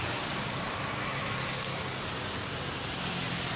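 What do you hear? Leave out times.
Distant Airbus A330 jet engines on the runway roll.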